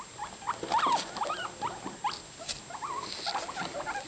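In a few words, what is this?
guinea pig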